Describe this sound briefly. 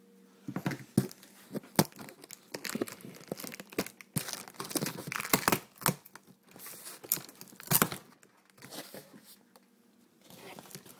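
Cardboard box flaps and the plastic bag around a PC case being handled.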